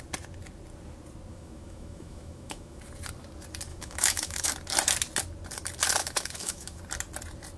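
Trading-card pack wrapper being torn open and crinkled by hand, a flurry of short tearing and rustling sounds from about four to seven seconds in, after a couple of light clicks.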